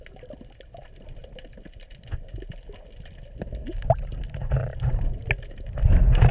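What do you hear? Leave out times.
Water heard from underwater: muffled sloshing and rumbling of moving water with many scattered clicks and knocks.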